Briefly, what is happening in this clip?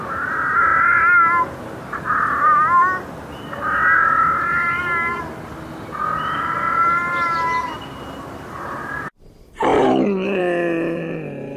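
A domestic tabby cat meows repeatedly, about six drawn-out calls at a steady pace.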